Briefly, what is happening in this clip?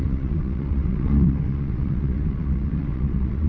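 Inside a moving electric passenger train: steady low rumble of the wheels running on the rails at speed.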